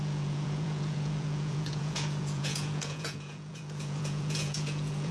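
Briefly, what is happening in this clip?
Hot-air rework gun running at about 400 °C.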